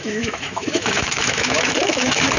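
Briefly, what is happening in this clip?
Domestic pigeons cooing in a crowded wire-mesh loft, with scattered short clicks and scuffles from birds moving in the cages.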